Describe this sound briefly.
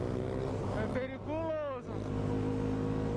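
Honda CG 160-series motorcycle's single-cylinder engine running at road speed.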